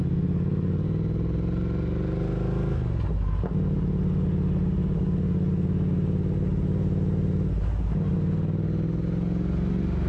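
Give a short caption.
Triumph Speed Twin 1200's parallel-twin engine running under way, heard from the rider's seat.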